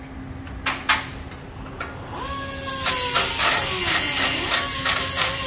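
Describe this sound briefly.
A few sharp metal clanks.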